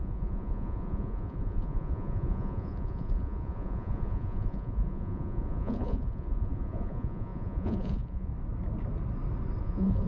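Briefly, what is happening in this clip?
A car on the move: a steady low road and engine rumble.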